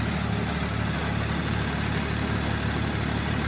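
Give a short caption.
Diesel tractor engines idling with a steady low throb, the Swaraj 855 nearest.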